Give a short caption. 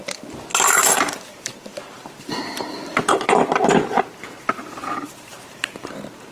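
Small clicks and metal clinks of fly-tying tools being handled while a whip finish is tied and the thread cut: a few sharp ticks and several short clattering rustles.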